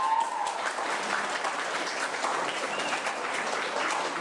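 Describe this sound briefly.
An audience applauding: many hands clapping together, steady throughout.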